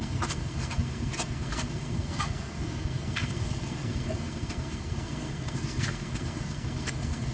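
Hands pulling apart and shaping soft bread dough and setting the pieces down on a wooden board: scattered faint ticks and clicks at irregular times over a steady low hum.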